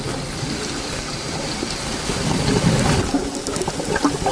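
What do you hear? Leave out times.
Scuba diver's breathing heard underwater: the regulator and gurgling exhaled bubbles over a low rumble.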